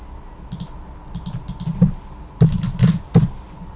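Light keystrokes on a computer keyboard as a number is typed in, followed by four louder, sharper clicks in the second half.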